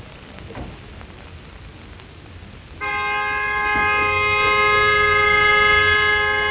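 Two-note train horn sounding in one long, steady blast that begins about two and a half seconds in and swells slightly, over a low rumble.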